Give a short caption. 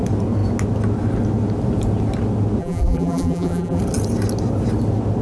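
Light clicks and scrapes of thin (.030) lure wire being bent and worked with steel needle-nose pliers, over a steady low hum.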